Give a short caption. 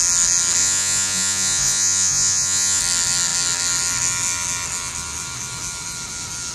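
Cordless electric hair clippers buzzing steadily while cutting hair, rising and falling in loudness.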